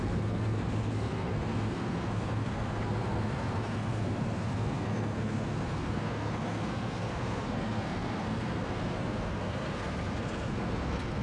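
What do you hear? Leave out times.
Tank cars of a loaded oil train rolling past: a steady rumble and rush of steel wheels on rail.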